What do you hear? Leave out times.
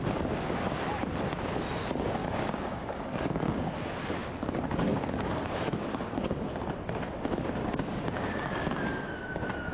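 Fireworks and firecrackers going off all around in a dense, continuous crackle of bangs and pops.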